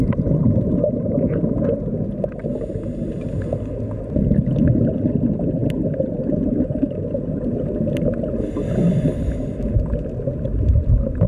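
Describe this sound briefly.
Muffled underwater sound from a camera in a waterproof housing: a steady low rumble of water against the housing.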